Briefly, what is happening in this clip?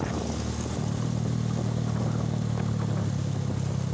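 Motorcycle engine running steadily at cruising speed, heard from the riding bike with wind rushing over the microphone.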